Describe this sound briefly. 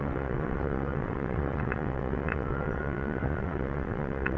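Steady low rumble of harbour background noise.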